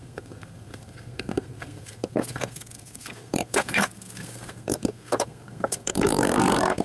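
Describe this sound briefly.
Steel parts handled on a workbench: scattered light clicks and taps as coated steel plates and whole ball bearings are set into a steel forge-welding canister.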